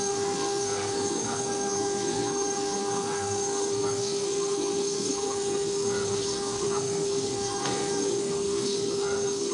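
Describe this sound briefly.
CNC router spindle running with a steady high whine while the bit cuts a board under its brush dust hood, with a hiss of cutting noise around the tone.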